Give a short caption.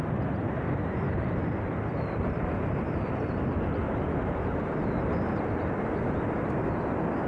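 Twin jet engines of a Sukhoi Su-35 fighter at takeoff thrust: a steady, dense rumbling noise as the jet rolls down the runway and climbs away.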